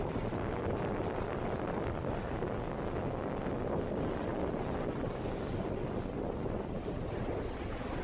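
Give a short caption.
Wind buffeting the microphone over rushing water from a boat underway, a steady noise with no engine tone.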